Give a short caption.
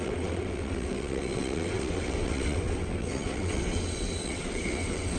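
New York City subway train running between stations, heard from inside the car.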